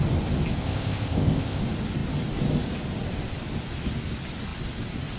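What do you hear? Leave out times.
A low rumbling noise with a faint hiss above it, slowly fading away.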